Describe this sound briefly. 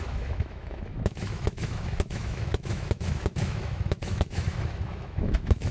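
Daylight fireworks display.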